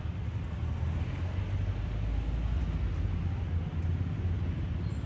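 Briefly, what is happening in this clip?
Passing road traffic, engines rumbling and swelling as vehicles go by.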